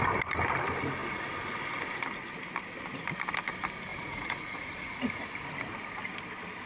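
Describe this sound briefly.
Scuba regulator exhaust bubbles heard underwater through a GoPro housing.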